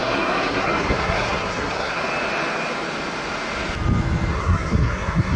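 Steady jet engine noise from a Boeing 787 airliner climbing out after takeoff, with a faint whine running through it. About four seconds in, gusty wind buffets the microphone with an uneven low rumble.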